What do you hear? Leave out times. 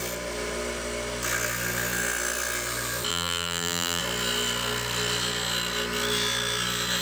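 Bench grinder motor running with a steady hum while a steel plane iron is ground on its white wheel, giving a hiss that changes in tone a couple of times. The blade's out-of-square edge is being ground square and given a new bevel of about 30 degrees.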